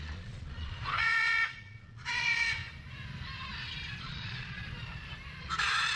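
Papuan hornbill calling: three loud, pitched calls of about half a second each, two close together a little over half a second in and a third about five and a half seconds in.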